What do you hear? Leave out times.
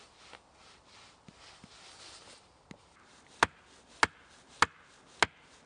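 Axe chopping into wood.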